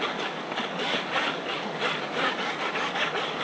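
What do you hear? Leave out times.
Shallow stream water running over pebbles: a steady, crackling babble.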